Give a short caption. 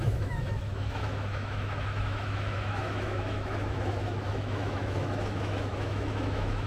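A small family roller coaster train passing close by on a curve.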